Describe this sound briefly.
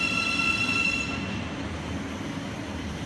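Thameslink Class 700 electric multiple unit pulling out of the station.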